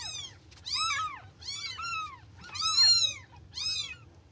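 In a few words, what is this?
kitten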